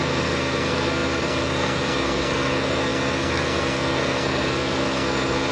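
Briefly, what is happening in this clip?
Steady mechanical hum of a running motor.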